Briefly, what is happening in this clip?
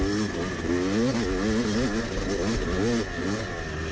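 Yamaha YZ250X two-stroke dirt bike engine, heard close up from the bike itself, revving hard and easing off again and again as it rides a trail.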